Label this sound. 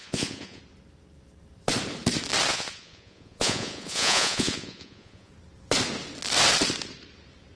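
firework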